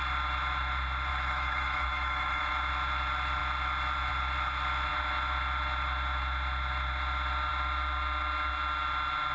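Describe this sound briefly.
Mikado Logo 600SX electric radio-controlled helicopter in flight, heard from a camera bolted to its frame. A steady, high motor-and-gear whine runs over the low beat of the rotor and rushing air.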